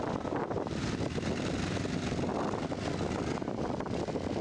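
Off-road ATV engine running steadily, mixed with wind buffeting the microphone.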